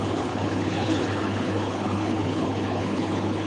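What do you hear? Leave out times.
A steady mechanical hum with a constant low drone and hiss, unchanging throughout.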